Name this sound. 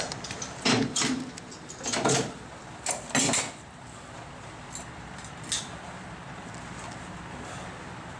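weight machine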